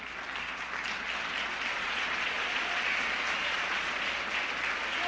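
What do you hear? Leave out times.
Audience applauding, faint and steady.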